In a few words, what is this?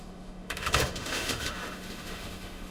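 metal pan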